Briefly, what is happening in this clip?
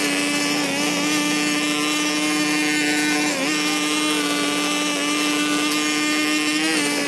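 Gas brush cutter running at high throttle while trimming grass, a steady high engine note that dips briefly a few times as the cutting head takes load or the throttle is eased.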